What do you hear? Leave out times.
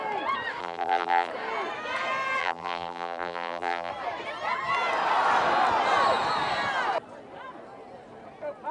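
Spectators at a football game shouting and cheering during a play.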